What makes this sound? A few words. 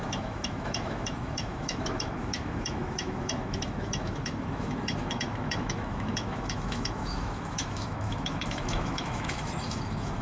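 brake lathe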